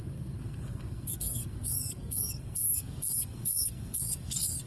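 Baby field mouse squeaking: a run of about ten short, very high-pitched squeaks, each rising and falling, about two a second, starting about a second in. These are the pup's distress calls.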